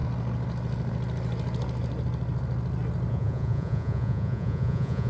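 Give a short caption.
Twin Pratt & Whitney R-1830 radial engines of a PBY-5A Catalina flying boat running at low power while it taxis, a steady deep drone.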